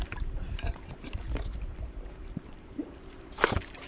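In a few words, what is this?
plastic bottle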